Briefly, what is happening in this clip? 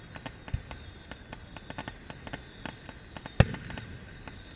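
Fireworks.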